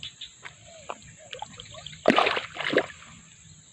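Two bursts of splashing in shallow swamp water, a little over two seconds in and again just before three seconds, as bait on a fishing line is worked through the water.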